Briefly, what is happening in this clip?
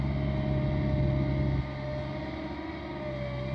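Diesel engine and hydraulics of a CAT M315D wheeled excavator running under load while it digs sand.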